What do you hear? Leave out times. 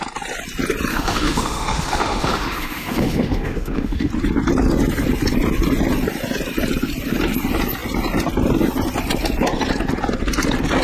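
Mountain bike riding down a rough enduro trail: steady rolling noise of the tyres over dirt and rock.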